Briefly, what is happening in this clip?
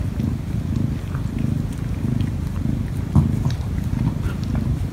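Tabby kitten purring faintly and steadily, with scattered soft wet clicks of a dog licking its fur.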